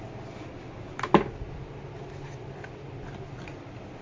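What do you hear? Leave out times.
Kitten batting and scrabbling at a cardboard shoebox: sharp taps and knocks on the cardboard, three of them standing out.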